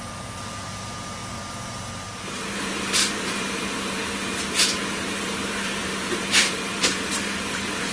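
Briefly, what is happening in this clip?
Steady workshop background hum with a faint high whine.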